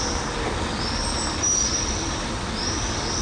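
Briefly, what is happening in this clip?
A small bird singing.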